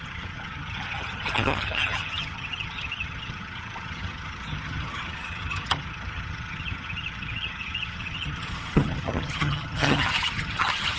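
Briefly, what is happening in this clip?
Fishing reel being wound in bursts of fine, fast ticking while a hooked bass is fought to the boat.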